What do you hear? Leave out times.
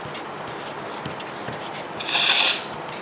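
Marker pen writing on paper in short strokes.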